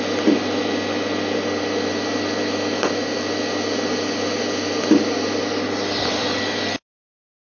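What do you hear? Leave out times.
TIG arc from an R-Tech TIG261 inverter welder tack welding stainless steel strip.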